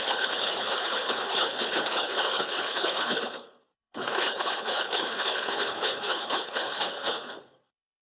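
Electric mixer grinder with a steel jar grinding dates, jaggery and water into a paste. It makes two runs of about four seconds each, with the motor winding down briefly between them and again at the end.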